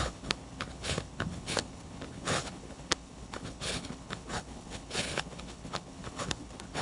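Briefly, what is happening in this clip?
Zebra Sarasa 1.0 gel pen writing on paper: faint, short scratches of the tip, one stroke after another, with a few small sharp taps as the pen sets down.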